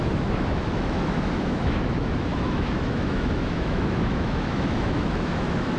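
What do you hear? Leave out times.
Steady surf washing onto a sandy beach, with wind buffeting the microphone.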